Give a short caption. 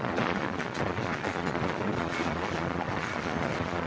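Passenger coaches of a passing train rolling by close on the adjacent track: a steady rumble with the wheels clattering over the rail joints.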